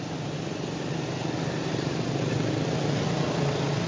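A motor's steady drone over a low hiss, slowly growing louder.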